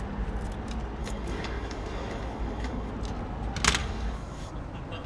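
Food-stall working sounds: a steady low hum with light metal clicks and clinks of utensils and waffle-iron parts, and one sharp clink about four seconds in.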